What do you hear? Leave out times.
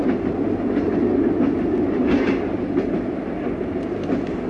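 Passenger train running on the rails: a steady rumble with scattered clicks of the wheels over rail joints.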